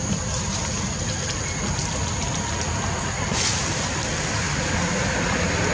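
Forest ambience: a steady high-pitched insect drone over a constant rushing noise, with a few faint clicks.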